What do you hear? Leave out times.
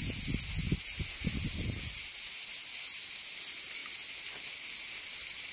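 Dense, steady, high-pitched chorus of summer insects shrilling without a break.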